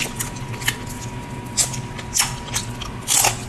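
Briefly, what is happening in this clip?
Dungeness crab being eaten by hand close to the microphone: scattered sharp crackles and clicks of shell, with smacking, sucking and chewing mouth sounds.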